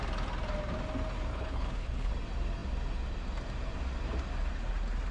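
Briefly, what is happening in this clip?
Diesel multiple unit running into the platform, its engines rumbling and growing louder as it draws close and passes.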